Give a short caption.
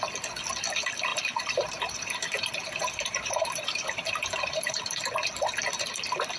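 Freshwater aquarium water trickling and bubbling at the surface: a steady, dense patter of small drips and pops.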